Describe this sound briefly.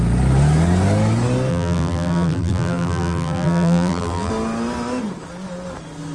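Motorcycle-engined sand rail's inline-four, heard on board, revving hard and shifting up through the gears several times, with the pitch climbing and dropping at each shift.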